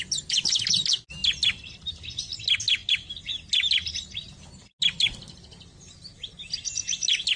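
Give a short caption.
Bar-winged prinia (ciblek) singing.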